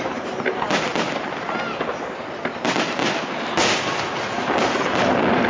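Aerial firework shells bursting overhead, a sharp bang roughly every second over continuous rumble and echo from the display.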